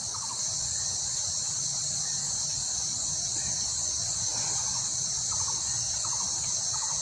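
Steady high-pitched drone of a forest insect chorus, with short, rapidly pulsed chirps at a lower pitch breaking in now and then.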